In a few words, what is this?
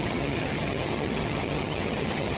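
rushing noise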